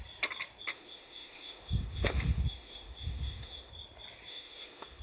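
Crickets chirping in a steady, evenly pulsing high trill, over sharp clicks and low thumps of airsoft gun parts being handled and unscrewed; the loudest moment is a cluster of thumps and a click about two seconds in.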